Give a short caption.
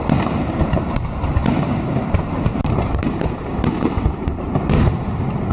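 Festive fireworks salute bursting: many sharp bangs in quick, irregular succession over a low rumble.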